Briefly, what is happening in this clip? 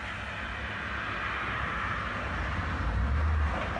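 A road vehicle passing by.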